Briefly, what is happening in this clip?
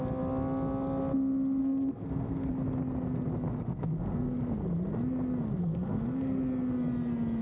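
Sport motorcycle's engine running hard on a racetrack, heard from on the bike.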